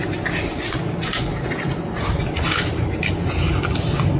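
Paper pages of a passport-size Traveler's Notebook diary refill being flipped and handled, with a few faint crisp clicks as the pages turn and the notebook is opened in the hands.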